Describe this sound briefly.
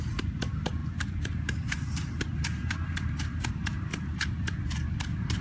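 Wooden pestle pounding in a small coconut-shell bowl.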